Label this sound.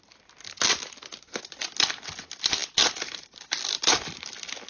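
plastic wrapping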